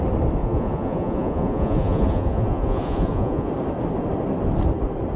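Steady rumble of wind on the microphone over the surf on a shingle beach, with three brief hissing swishes.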